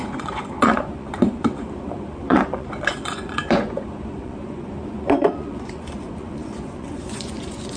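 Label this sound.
cup clinking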